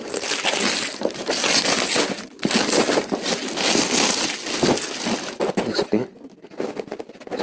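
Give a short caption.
Newspaper wrapping and a cardboard firecracker box being handled and unwrapped: paper crinkling and tearing in irregular bursts.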